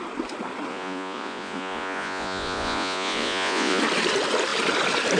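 Water splashing and sloshing as a caught fish is lowered by hand into a water-filled keep container, getting louder in the second half.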